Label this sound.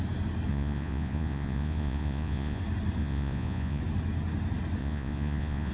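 diesel engine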